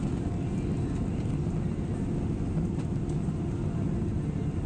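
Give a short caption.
Steady cabin noise inside an Airbus A319 in flight during the descent: a low, even roar of engines and airflow, with a faint steady hum above it.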